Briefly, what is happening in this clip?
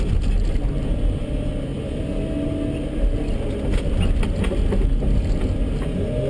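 Volvo EC140 excavator's diesel engine running steadily, heard from inside the cab, with a hydraulic whine that comes and goes as the boom moves.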